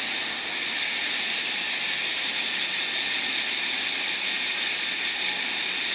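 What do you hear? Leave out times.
Road bike spinning on training rollers.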